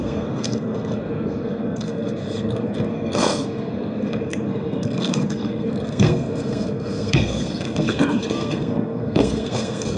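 Two people chewing and biting into crunchy fried pakoras, eaten by hand, over a steady background hum. A few sharp clicks of plates and bowls come in the second half; the loudest is about two-thirds of the way through.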